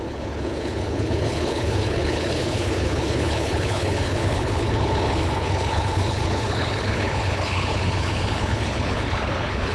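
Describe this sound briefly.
Norfolk Southern double-stack intermodal freight train passing, with the steady noise of its wheels on the rails.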